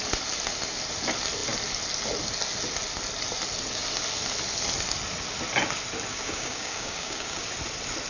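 Minced beef with onions and pepper sizzling in oil in a nonstick frying pan, stirred gently with a wooden spatula that scrapes and taps the pan now and then.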